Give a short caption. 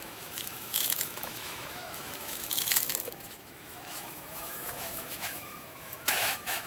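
Dry, powdery cement mix crumbling and sifting through hands and pouring from a cup mould, a steady hiss of falling powder broken by several short crunches.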